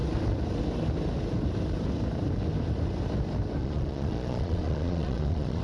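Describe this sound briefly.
Rescue helicopter flying low and close, its rotor and engine running loud and steady throughout.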